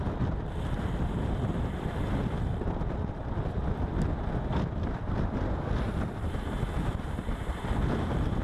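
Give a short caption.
Steady loud wind rush buffeting the microphone of a handlebar-mounted camera on a road bike riding at speed.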